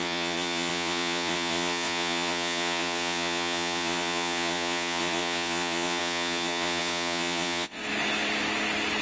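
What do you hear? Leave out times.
Electric high-pressure washer running: a steady motor-and-pump whine under the hiss of the water jet spraying onto a pebble-stone floor.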